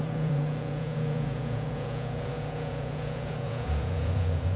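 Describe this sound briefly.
A steady low mechanical hum from a running machine.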